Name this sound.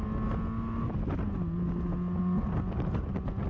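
car engine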